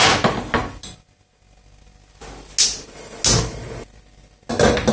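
A stainless steel saucepan of water and pumpkin is set down on a glass-top stove with a sharp knock just after the start, followed by a few more separate clicks and knocks as the burner is switched on.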